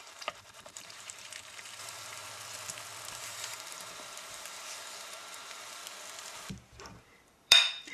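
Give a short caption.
Eggs frying in a small non-stick pan.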